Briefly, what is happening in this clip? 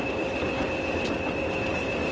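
GWR 4300 class 2-6-0 steam locomotive 7325 and its tender running past, with a dense rumble from the wheels and running gear and a steady high squeal.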